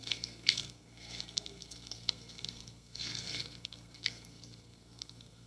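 Crunchy glitter slime being squeezed and kneaded in the hands: a string of sticky crackles, clicks and squelches, with the sharpest pop a little under a second in and a longer crackly squish about three seconds in.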